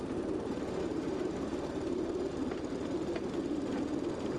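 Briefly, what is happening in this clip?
Small motorized rail draisine travelling along a narrow-gauge track, its small engine running steadily.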